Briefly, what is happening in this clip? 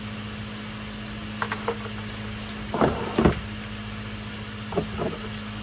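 Transmission fluid draining in a thin stream from the transmission into a plastic drain pan, over a steady low hum.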